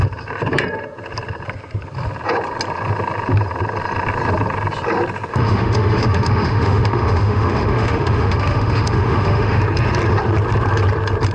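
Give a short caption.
Wind buffeting the microphone of a camera carried on a moving mountain bike, over tyre noise on a gravel trail with many small clicks and rattles.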